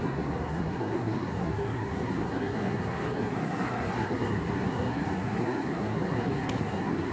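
High-pressure propane burner under a seafood-boil pot, running with a steady rushing noise that does not change.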